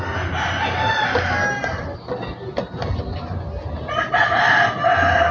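Rooster crowing twice: a crow of about two seconds at the start and another about four seconds in.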